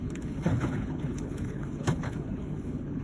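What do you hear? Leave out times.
A few knocks and clicks of items being handled over a steady low rumble.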